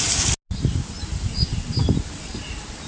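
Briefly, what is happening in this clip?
Small waterfall splashing steadily into a pond, its flow weak.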